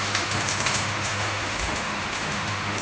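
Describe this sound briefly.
Dogs scuffling: scattered, irregular light clicks and scuffs over a steady low hum.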